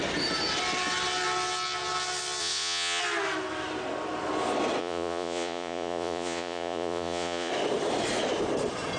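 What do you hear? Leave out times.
Locomotive air horn of a commuter train sounding a multi-note chord: two short blasts.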